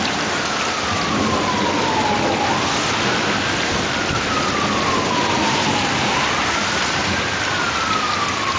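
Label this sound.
siren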